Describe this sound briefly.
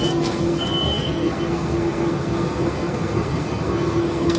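Inside an Auckland AM class electric train running between stations: a steady electric hum over wheel and track noise.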